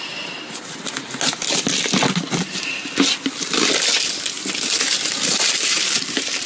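Plastic wrapping on a new Apple iPad mini box being torn and crinkled off. It starts with a sharp click about one and a half seconds in, followed by uneven crinkling and tearing that grows louder toward the middle and the end.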